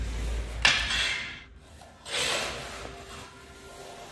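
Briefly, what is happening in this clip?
Strips of stone tile being slid and set down by hand on a wooden board: a few separate scraping rubs and knocks.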